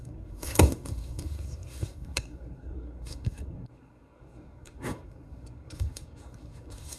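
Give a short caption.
Irregular small clicks, taps and rustles of hands working on the small parts of an RC model kit, with a few longer scraping or rustling stretches between the sharp clicks.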